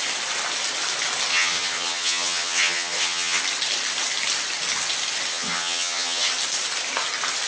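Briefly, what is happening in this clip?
Soft, steady rain.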